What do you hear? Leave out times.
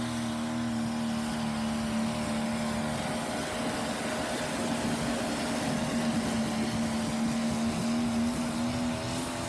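Pulling-tractor engines at full throttle dragging a weight-transfer sled.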